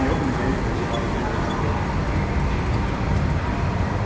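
Steady low rumbling noise of an indoor kart track while a kart with a snapped throttle cable is pushed along the concrete by hand.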